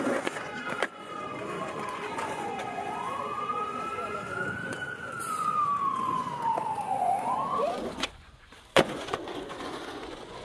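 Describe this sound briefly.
Skateboard wheels rolling over concrete.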